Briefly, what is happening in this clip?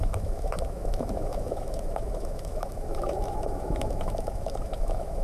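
Muffled underwater sound through a GoPro's waterproof housing: a steady churning wash of water, with faint scattered clicks.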